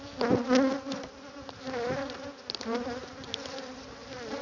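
Honeybees (Apis mellifera) buzzing around an opened hive: a steady hum from the colony with single bees flying close past, their pitch wavering up and down. A few light clicks break in.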